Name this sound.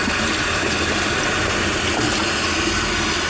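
running water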